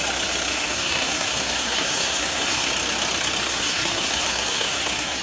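Tube-well water gushing from a large pipe into a concrete irrigation channel, over the steady hum of a Massey Ferguson tractor engine running the pump through a drive shaft. The mix is steady throughout.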